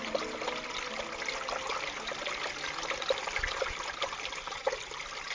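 Mountain stream rushing and splashing over rocks, a steady wash of water dotted with small splashes.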